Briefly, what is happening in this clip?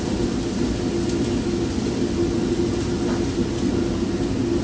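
A steady low mechanical drone with a constant hum, even in level throughout.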